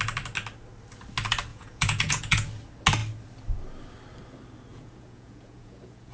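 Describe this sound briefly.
Computer keyboard typing.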